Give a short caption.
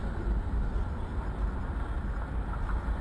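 Steady low rumble of a car driving on a city street, engine and road noise picked up by a dashcam microphone inside the car.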